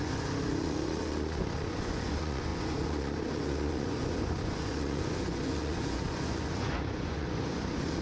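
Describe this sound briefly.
The kart's two Tillotson single-cylinder four-stroke engines run under full throttle.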